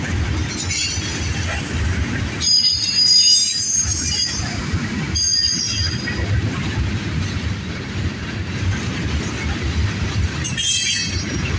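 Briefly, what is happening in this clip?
Train's cars rolling past on the rails with a steady low rumble.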